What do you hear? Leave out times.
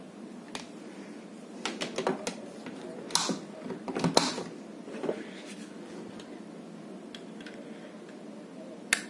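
Small plastic DVB-T2 set-top box and its power cable being handled: scattered clicks and light knocks.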